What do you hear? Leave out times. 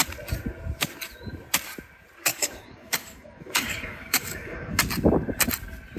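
Spade blade chopping repeatedly into stony soil at the bottom of a planting hole, loosening it.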